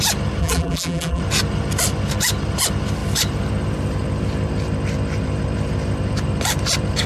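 An engine running steadily with a low drone, overlaid by a series of sharp ticks or scrapes, about three a second, that stop for about three seconds midway and then start again.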